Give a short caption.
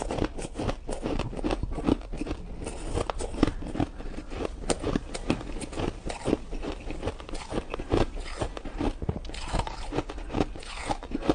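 Crushed ice being chewed.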